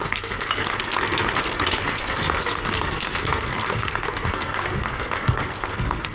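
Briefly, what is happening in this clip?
Audience applauding.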